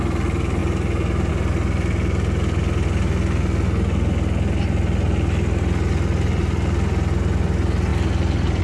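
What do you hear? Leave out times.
Small diesel engine of a ComfortPro auxiliary power unit (APU) running steadily.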